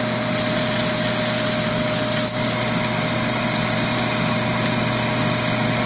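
Countertop rotisserie oven running: a steady mechanical hum from its fan and spit motor, with a constant tone over it.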